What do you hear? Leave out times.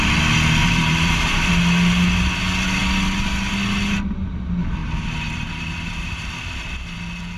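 Abarth 124 GT's 1.4-litre turbocharged four-cylinder engine pulling hard on track, its note rising and falling through the gears.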